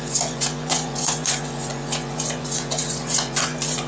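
Deck of tarot cards being shuffled and handled: faint, irregular soft clicks and flicks of card edges, over a steady low hum.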